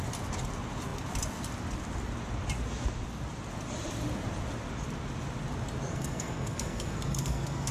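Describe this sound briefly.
Steady low rumble of street noise.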